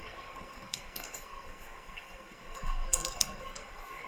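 A few scattered clicks from a computer keyboard and mouse as code is copied and pasted, including a keyboard shortcut press near the end, over a faint steady tone.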